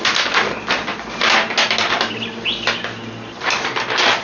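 Sheets of paper rustling and crinkling as they are handled, in several irregular bursts.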